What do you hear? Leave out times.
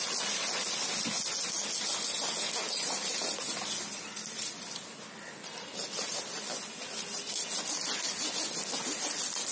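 A knife scraping and cutting into the dense, fibrous root ball of a red neck palm, with roots tearing and rustling in a quick, continuous run of scratchy strokes. The old roots are being cut away during repotting.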